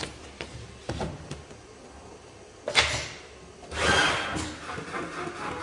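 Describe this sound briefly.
Scattered clicks and knocks of an industrial pattern template sewing machine being set up.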